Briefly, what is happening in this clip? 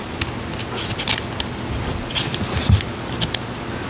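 Small plastic model-kit parts and hobby tools being handled on a work surface: scattered sharp clicks and taps.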